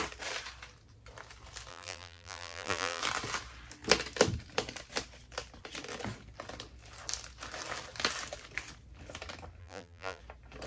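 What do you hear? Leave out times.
Bubble wrap crinkling and rustling as it is folded around a mug.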